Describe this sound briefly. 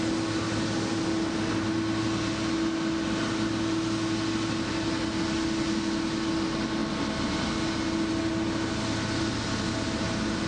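Boeing 777-200's twin turbofan engines running at idle: a loud, steady jet engine noise with a constant low tone and a slow, even pulsing underneath.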